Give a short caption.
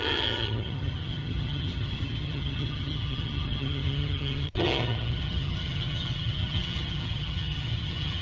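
Diesel freight locomotive air horn sounding several chord blasts for a grade crossing: a long blast, a short one and another long one.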